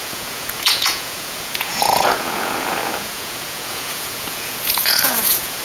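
African grey parrot making raspy snoring sounds, one about two seconds in and a shorter one near the end: a snore the owner suspects he copied from a person snoring at night. Two sharp clicks come about a second in.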